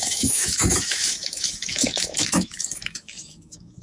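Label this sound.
handling noise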